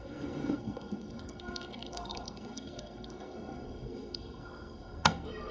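Cooking oil pouring into a plastic blender jar onto sugar and eggs: a faint trickle with scattered small drips. One sharp knock about four and a half seconds in.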